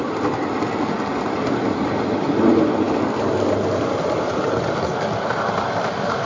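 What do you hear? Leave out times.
An OO-gauge model steam locomotive and its wagons running on sectional track: the motor whirs and the wheels rattle over the rails.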